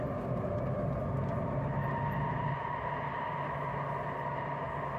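MTR South Island Line train running through a tunnel: a steady rumble of wheels and running gear with a thin whine held above it.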